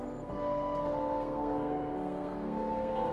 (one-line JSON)
{"title": "Shopping Aricanduva - Avenida Aricanduva - Jardim Marilia, São Paulo - SP, Brasil - Pianista em uma praça de alimentação", "date": "2019-04-06 19:47:00", "description": "Gravação de um pianista feita na praça de alimentação do Shopping Interlar Aricanduva no dia 06/04/2019 das 19:47 às 19:57.\nGravador: Tascam DR-40\nMicrofones: Internos do gravador, abertos em 180º", "latitude": "-23.56", "longitude": "-46.50", "altitude": "765", "timezone": "America/Sao_Paulo"}